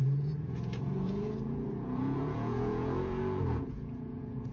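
Dodge Charger R/T Daytona's 5.7-litre Hemi V8 heard from inside the cabin, revving up under acceleration, its pitch climbing steadily before easing off about four seconds in.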